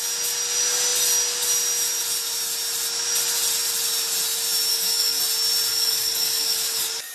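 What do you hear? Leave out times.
Electric angle grinder running at speed while finishing a brass piece, a steady motor whine.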